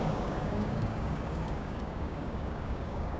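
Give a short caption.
City street traffic: cars and other motor vehicles running and passing over steady road noise.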